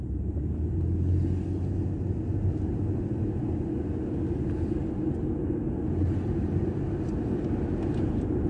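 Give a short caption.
Steady engine and tyre rumble of a car being driven, heard from inside the cabin.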